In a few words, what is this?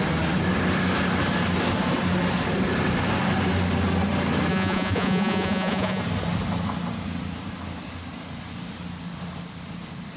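train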